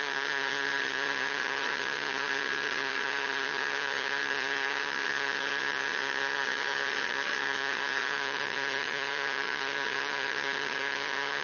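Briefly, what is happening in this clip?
Electric motor of an Easy Star RC plane whining under power, picked up by the onboard camera. The pitch rises quickly as it spools up for launch.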